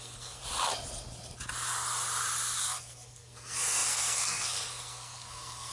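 A hand trowel scraping over freshly spread, gritty trowel-grade urethane concrete in several long smoothing strokes, each a second or so, the first starting sharply about half a second in.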